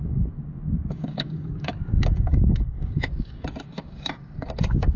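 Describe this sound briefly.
Open-end wrench clinking on the steel injector-line nuts of a KE-Jetronic fuel distributor as the lines are loosened.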